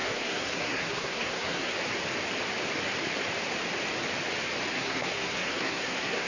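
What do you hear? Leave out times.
Steady rain falling on garden plants, an even hiss with a few louder drops ticking now and then.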